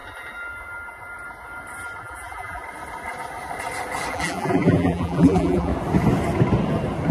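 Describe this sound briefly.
A TriMet MAX light-rail train approaching and passing close by, its wheels rumbling and clattering over the track.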